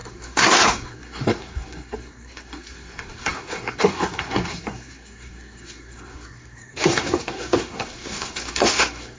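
Groceries being unpacked and put away by hand: a cardboard box opened and handled, packaging rustling and items knocking against shelves. A sharp, loud rustle comes about half a second in, and a longer stretch of rustling and clatter near the end.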